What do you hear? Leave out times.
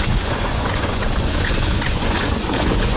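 Mountain bike riding on a dirt trail: wind buffeting the action camera's microphone over the rumble of the tyres, with many quick knocks and rattles as the bike goes over bumps.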